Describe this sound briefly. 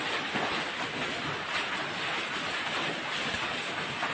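Hail and heavy rain pelting hard ground: a dense, steady clatter of small ice impacts over the rush of rain.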